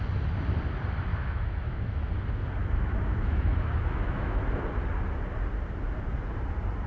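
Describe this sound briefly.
Boeing 737's twin CFM56 turbofan engines at takeoff power as the jet accelerates down the runway and lifts off.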